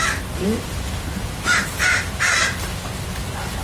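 A crow cawing: one short call at the start, then three caws in quick succession about two seconds in.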